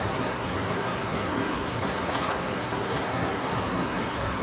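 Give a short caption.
Shallow mountain brook running steadily over rocks.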